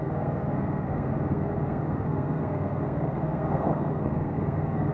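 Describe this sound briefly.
Yamaha Venture touring motorcycle's V4 engine running steadily on stock mufflers while riding, as an even low drone mixed with road and wind noise.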